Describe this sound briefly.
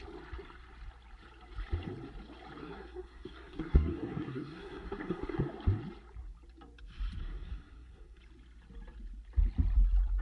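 Muffled underwater rushing and bubbling of water heard through a submerged camera.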